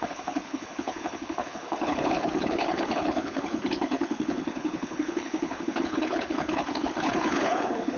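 KitchenAid stand mixer driving its 5KSM2FPA food processor attachment, dicing carrots through the 8 mm dicing kit. The motor runs steadily with a fast rattling chop, and it gets louder about two seconds in as the carrot is pushed down the feed tube onto the blade.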